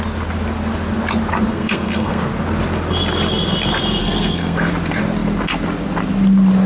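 Two people chewing mouthfuls of rice and pork eaten by hand, with scattered small mouth clicks.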